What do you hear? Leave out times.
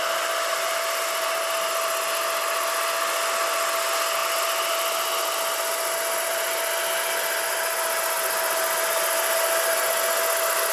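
Turbine engine of a large radio-controlled Boeing Vertol CH-46 scale model helicopter whining steadily, with the noise of its two tandem rotors.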